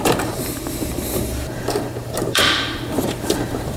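A screwdriver working a heater hose clamp: small clicks, scrapes and handling noises, with one sharp clack about two and a half seconds in, over a faint low hum.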